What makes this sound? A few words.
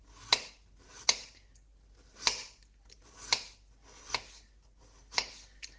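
knife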